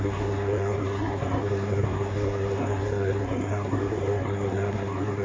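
A running appliance giving a steady electrical hum with an even fan-like hiss.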